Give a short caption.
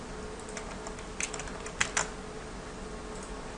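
Computer keyboard keystrokes in short irregular clusters of a few keys at a time, over a faint steady hum.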